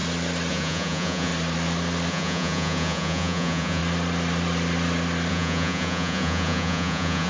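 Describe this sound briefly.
Polaris Brutus diesel utility vehicle's engine running at a steady high speed under load, driving a front-mounted PTO rotary broom that sweeps snow.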